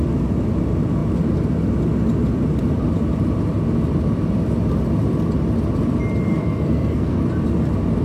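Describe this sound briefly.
Cabin noise of a Boeing 737 MAX 8 on the runway: its CFM LEAP-1B engines and the rolling of the wheels make a loud, steady low rumble heard from inside the cabin.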